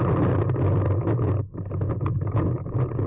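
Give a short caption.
Loud low rumble of wind and handling noise on the microphone of a camera worn by a paintball player, with many irregular short knocks and pops.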